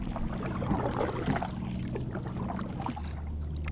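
Kayak paddle working the water: soft, irregular splashes and drips as the blades dip and lift.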